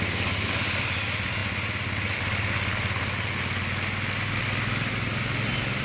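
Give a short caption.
Heavy rain pouring onto a wet road, a steady hiss, with the low steady hum of a nearby motor vehicle engine under it.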